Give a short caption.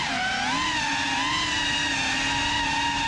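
GEPRC Cinelog 35 cinewhoop FPV drone's brushless motors and ducted propellers whining steadily.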